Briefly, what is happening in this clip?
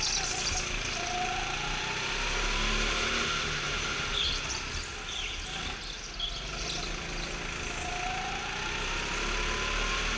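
Go-kart engine heard on board, its pitch rising and falling again and again as the kart accelerates out of corners and backs off into them.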